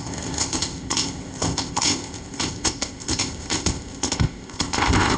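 Two spinning Beyblade Burst tops clashing in a plastic stadium, giving irregular sharp clacks several times a second. Near the end comes a quick run of rattling as both tops run down to a tie.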